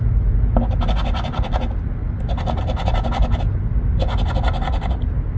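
Scratching off the latex coating of a scratch-off lottery ticket in three short bursts of rapid scraping strokes, each about a second long.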